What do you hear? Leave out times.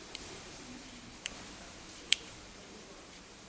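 Relays of a relay volume attenuator clicking as the volume is stepped up or down in 0.5 dB steps: about a dozen sharp clicks at irregular intervals, a few of them louder than the rest.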